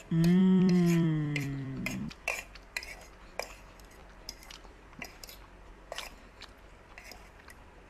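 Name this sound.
cutlery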